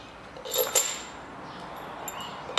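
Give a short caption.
Ratchet wrench clicking in short bursts of rapid metallic clicks, several times, as the engine's cylinder head bolts are run down and snugged before final torquing.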